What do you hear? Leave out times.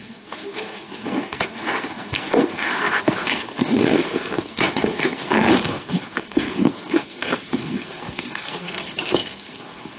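Cardboard box being handled and opened.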